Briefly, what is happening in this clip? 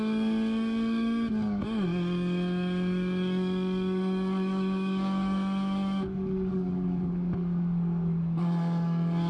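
Mazda race car's engine heard from inside the car at racing speed, pulling hard with its pitch climbing steadily.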